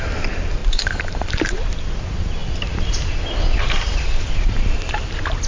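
Scattered short clicks and rustles from handling the rod and reel, over a steady low rumble of wind on the microphone.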